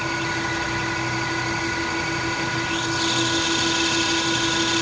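Metal lathe running with a steady whine while an indexable carbide insert turns a metal part; about three seconds in, a louder high cutting hiss joins as the chip comes off.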